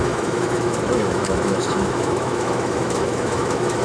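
Steady mechanical whirring noise from running machinery, with a few faint light clicks.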